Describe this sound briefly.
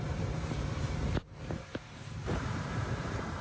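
Yamaha 200 outboard motor running as the boat travels at speed, with wind blowing across the microphone.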